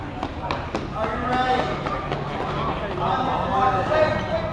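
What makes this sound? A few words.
soccer ball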